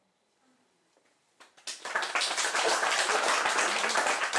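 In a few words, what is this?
applause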